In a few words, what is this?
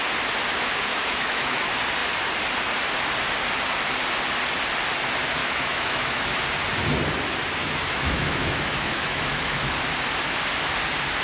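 rain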